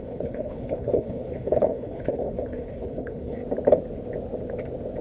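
A small boat drifting: scattered faint ticks and clicks with a few soft knocks about one, two and four seconds in, over a steady low hum.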